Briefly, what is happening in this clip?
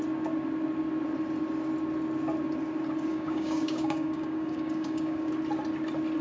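Hot water poured from a steel bowl into a pot of boiled mung dal and stirred in with a ladle, over a steady hum from the induction cooktop.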